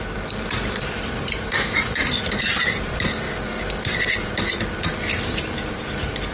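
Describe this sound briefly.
Cutlery clinking and scraping on a dish while eating spaghetti.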